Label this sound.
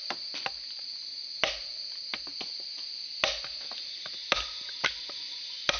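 axe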